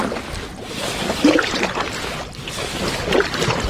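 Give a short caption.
Kayak paddle strokes.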